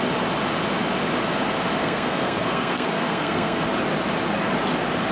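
Fire engine's engine running steadily, a constant mechanical drone with a few faint ticks.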